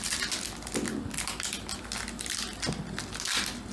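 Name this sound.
card wrapper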